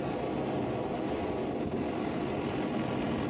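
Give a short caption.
Gas torch flame hissing steadily while brazing a copper capillary tube into a copper pipe.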